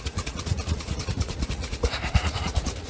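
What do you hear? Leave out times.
Stainless-steel cream whipper bottle, charged with two gas capsules, shaken hard.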